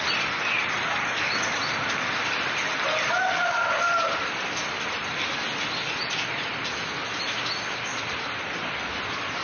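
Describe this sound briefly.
Steady hiss of rain with many small birds chirping throughout.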